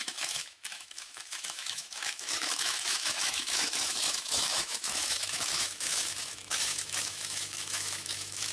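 Crinkled gold wrapping paper crinkling and rustling as it is unwrapped and unfolded by hand, in dense irregular crackles that are busiest in the middle.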